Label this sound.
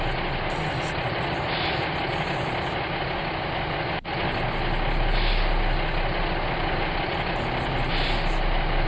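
vehicle engine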